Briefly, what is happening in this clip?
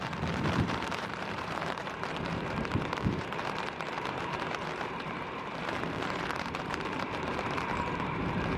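Heavy rain hissing steadily, mixed with the jet engines of an IndiGo Airbus A320 running at takeoff power as it accelerates down a waterlogged runway toward rotation.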